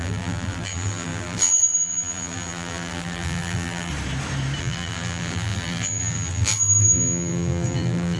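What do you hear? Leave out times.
Hammer blows on a steel drift held against a car's wheel hub.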